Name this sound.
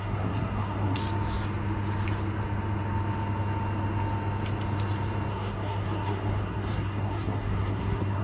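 plastic bag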